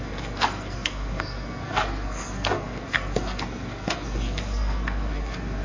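Close-miked chewing and lip smacking from a mouth full of rice and rendang, with short wet mouth clicks coming irregularly, about one or two a second.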